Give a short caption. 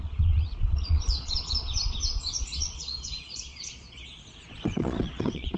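Several songbirds singing.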